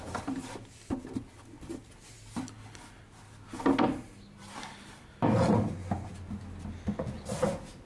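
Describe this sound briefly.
A large plastic basin being handled and shifted on a tiled floor: a few hollow knocks and scrapes of plastic against tile, with quieter rubbing and handling noise between them.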